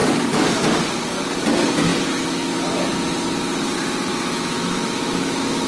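A steady mechanical hum, like a motor or engine running, with a few short knocks and clicks in the first two seconds.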